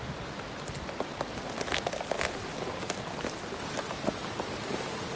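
Dry leaves and twigs crackling and snapping under the tyres of an electric golf cart rolling up a leaf-covered dirt trail. There is a steady crackle with scattered sharp snaps, thickest about two seconds in, and no engine sound.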